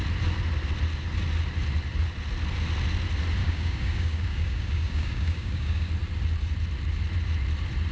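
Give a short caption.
Ducati Multistrada motorcycle cruising at a steady pace, its V-twin engine running under a heavy, constant low rush of wind on the bike-mounted microphone.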